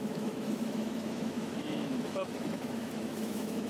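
A motor vehicle's engine idling with a steady low hum.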